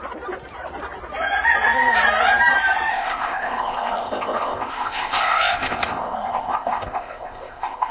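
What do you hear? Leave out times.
A flock of Black Old English Game chickens clucking and calling over one another, with rooster crowing among the calls.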